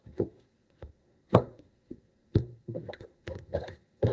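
A tarot deck being shuffled and handled: a series of short, irregular card slaps and taps, about two a second.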